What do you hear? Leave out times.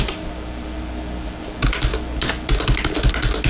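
Computer keyboard typing.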